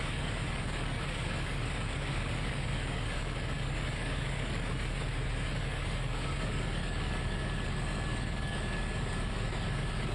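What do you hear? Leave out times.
Steady, loud helicopter cabin noise: the engine and rotor droning without change.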